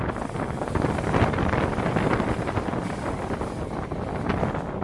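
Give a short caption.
Wind buffeting a microphone held out of the open window of a moving train, over the steady running rumble of the train.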